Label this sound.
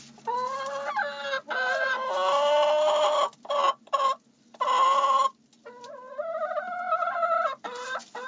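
chicken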